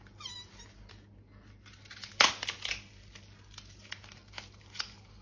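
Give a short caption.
Balloons and slime-making supplies being handled.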